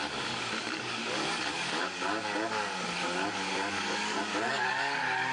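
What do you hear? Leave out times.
VAZ (Lada Samara) hatchback engine at full throttle in a drag race, pulling hard from the launch through the gears. The pitch climbs steadily in each gear and drops at each upshift.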